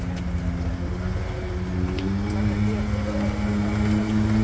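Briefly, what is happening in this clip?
KTM 250 cc single-cylinder racing motorcycles running at low revs as they ride slowly past.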